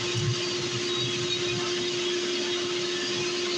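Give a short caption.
Electric centrifugal blower forcing air into a forge furnace, running steadily: a constant hum over an even rush of air.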